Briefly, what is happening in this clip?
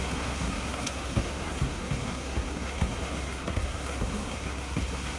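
Bandit SG75 tracked stump grinder running with its cutter wheel grinding a rotten stump.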